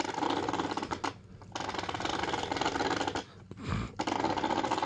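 Losi 8ight RC buggy run in three short bursts of throttle, its motor and drivetrain giving a fast, even rattling whir, with a low thump about four seconds in.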